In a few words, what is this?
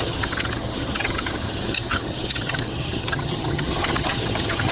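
spray can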